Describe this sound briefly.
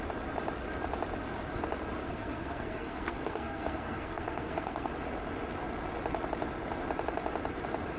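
Riding noise from a bicycle on the move: wind buffeting the microphone, with a rapid, even ticking and rattle going on steadily throughout.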